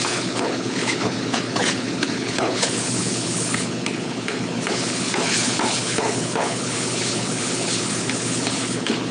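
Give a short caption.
A hammer tapping on a stacked leather boot heel, irregular sharp taps over a steady machine hum.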